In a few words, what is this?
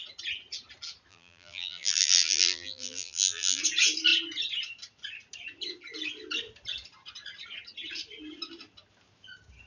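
budgie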